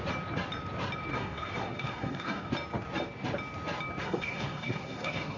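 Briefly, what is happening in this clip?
Danish steam tank locomotive 656 and its coaches drawing past along a station platform: steam hiss and a fast rattle of wheels and coaches, with a steady high squeal running under it and the whole getting louder.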